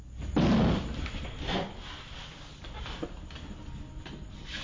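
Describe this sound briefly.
A steady low rumble.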